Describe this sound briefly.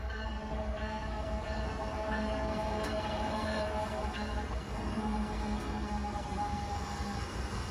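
BNSF diesel locomotives of an intermodal freight train approaching and passing at speed.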